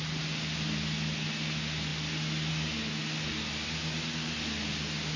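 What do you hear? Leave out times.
A steady low mechanical hum with a constant hiss behind it and a few slightly wavering higher tones above the hum.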